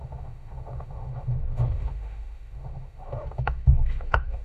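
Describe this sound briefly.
Channel catfish splashing in the water beside a kayak as it is held at the surface.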